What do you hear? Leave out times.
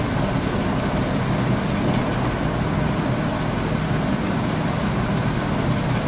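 Steady background noise: a low hum under an even hiss, unchanging throughout, with no speech.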